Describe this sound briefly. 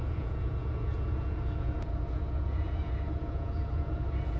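VDL DB250 double-decker bus under way, heard from the upper deck: low engine and road rumble with several whines that rise and fall in pitch as the bus speeds up and slows.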